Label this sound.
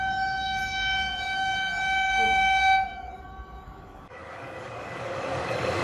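train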